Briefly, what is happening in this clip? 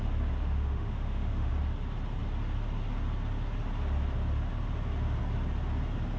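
Semi truck's diesel engine running as the truck creeps along at low speed, a steady low drone heard from inside the cab.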